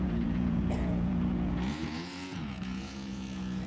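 Big engine of a smoking mega mud truck held at high revs. About two seconds in, the revs sag and climb back, with a burst of hissing rush.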